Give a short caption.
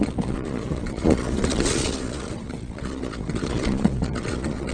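Mountain bike riding down a dirt flow trail: tyres rolling on dirt with many small knocks and rattles from the bike, and wind on the camera microphone.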